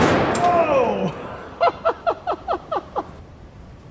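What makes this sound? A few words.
rifle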